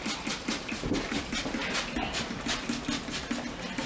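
Fingertips rubbing and patting a close-cropped scalp during a head massage: a faint, quick, uneven run of soft scratchy strokes, several a second.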